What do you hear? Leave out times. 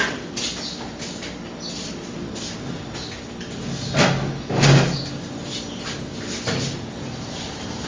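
Scattered knocks, taps and clatters of kitchen work: a knife cutting vegetables over a steel pot and pieces dropping into it.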